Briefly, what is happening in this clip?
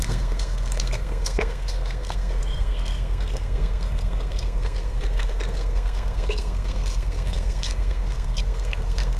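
Two people biting into and chewing egg rolls: soft wet chewing with many small mouth clicks, over a steady low hum.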